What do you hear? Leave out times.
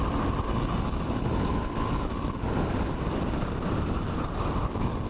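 Motorcycle riding at road speed, heard from the rider's position: steady engine and rushing wind noise.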